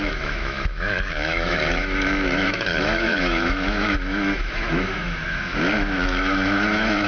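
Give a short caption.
Youth motocross bike's engine heard from on board, revving up and falling back again and again as the rider shifts and rolls off for corners.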